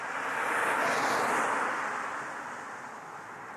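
A pass-by whoosh of noise that builds to a peak about a second in, then fades away to a low hiss.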